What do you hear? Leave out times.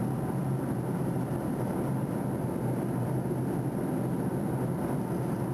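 Steady cabin noise of a jet airliner in flight: engines and air rushing past the fuselage, heard from a window seat.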